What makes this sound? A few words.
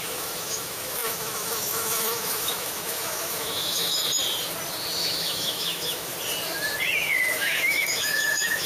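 insect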